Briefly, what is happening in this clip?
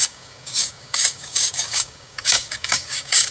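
A blade scraping bamboo in short, irregular strokes.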